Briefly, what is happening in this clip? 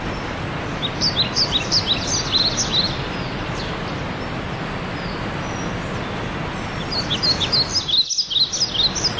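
A mountain stream rushing steadily down a rocky cascade.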